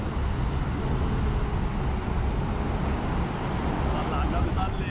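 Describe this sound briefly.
Wind buffeting the microphone in a steady low rumble over the wash of surf breaking on a sandy shore.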